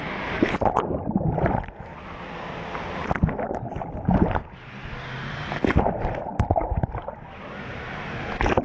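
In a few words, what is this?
wave pool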